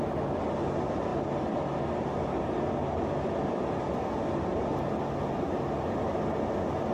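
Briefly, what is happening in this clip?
A car stands idling quietly.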